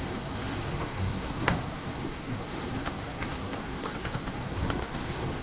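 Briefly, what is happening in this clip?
Typing on a computer keyboard: irregular key clicks in short runs with brief pauses, as terminal commands are entered.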